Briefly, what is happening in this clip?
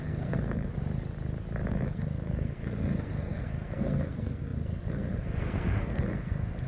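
Domestic cat purring, faint and steady.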